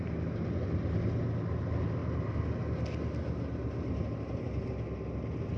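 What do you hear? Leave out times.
Heavy diesel earthmoving machinery running steadily at an even engine pitch.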